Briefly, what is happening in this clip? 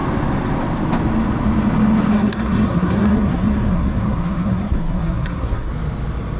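MAN TGX 18.470 truck's straight-six diesel running on the move with tyre noise.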